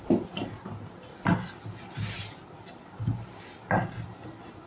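Pine boards being handled and set down on a workbench: a few sharp wooden knocks, the loudest about one and a half seconds in and again near the four-second mark, with smaller ones between.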